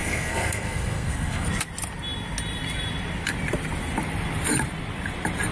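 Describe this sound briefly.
A screwdriver and a long steel rod prying an oil seal out of a motorcycle front fork tube: scattered sharp metal clicks and scrapes.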